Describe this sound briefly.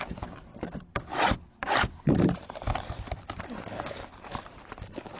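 Plastic wrapping and a cardboard trading-card box handled and torn open by hand.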